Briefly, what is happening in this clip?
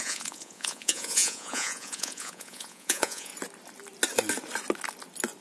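Long metal spatula stirring a simmering mutton curry in a metal kadai, scraping and clinking irregularly against the pan.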